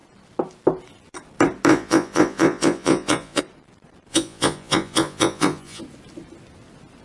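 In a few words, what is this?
hammer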